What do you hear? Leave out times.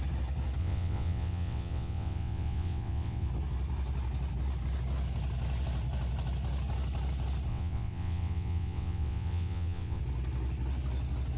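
V8 with a Tick Performance Stage 2 SNS camshaft idling steadily through a Borla XS muffler.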